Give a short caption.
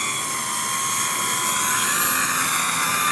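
Aerokinetix Yak 55M Pro radio-controlled aerobatic model plane in flight, its motor and propeller giving a high whine of several tones.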